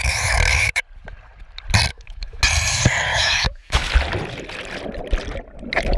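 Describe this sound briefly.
Rushing, splashing slide water heard by a waterproof camera riding down a tube water slide in the flow.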